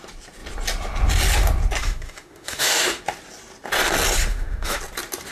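Paper being sliced with the serrated blade of a Leatherman Super Tool 300 multitool: two longer cutting strokes, about a second in and about three and a half seconds in, with a brief rustle of paper between.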